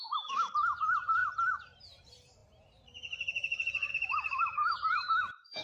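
Birds chirping and calling: a string of quick chirping notes, then a fast rattling trill about three seconds in, the chirping string again, and sharp high chirps near the end.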